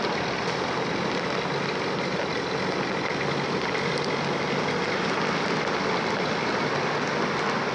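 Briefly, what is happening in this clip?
1945 GMC DUKW amphibious truck driving slowly on a gravel driveway: its GMC straight-six engine running steadily under a constant noise of the big tyres rolling over gravel.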